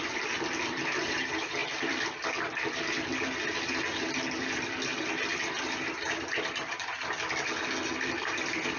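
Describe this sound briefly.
Hot water running steadily into a bathtub as it fills.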